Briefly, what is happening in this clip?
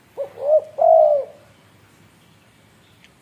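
Spotted dove cooing.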